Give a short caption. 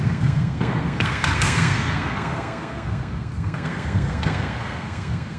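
Inline skate wheels rumbling on a wooden sports-hall floor, with several sharp clacks of hockey sticks striking the ball or puck and on the floor, echoing in the large hall.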